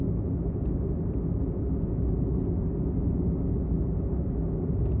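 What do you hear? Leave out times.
Car driving at steady road speed, heard from inside the cabin: a continuous low rumble of road and engine noise, with a few short clicks now and then.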